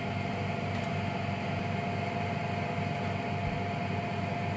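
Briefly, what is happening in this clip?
Steady mechanical room hum with a constant mid-pitched whine held throughout, and a few faint clicks.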